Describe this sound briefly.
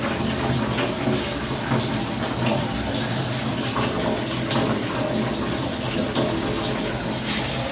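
Water running steadily, with a steady low hum beneath it and a few light knocks.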